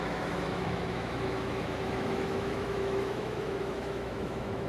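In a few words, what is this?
truck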